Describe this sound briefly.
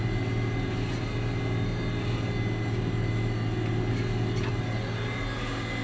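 The International 7288 2+2's 466 intercooled six-cylinder diesel running steadily under load as the tractor pulls a plow, heard from inside the cab.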